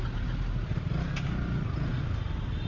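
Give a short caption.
Yamaha R15 v3's single-cylinder engine running at low speed under wind rumble on the GoPro's built-in mic.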